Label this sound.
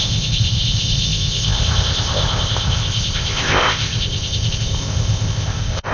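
waves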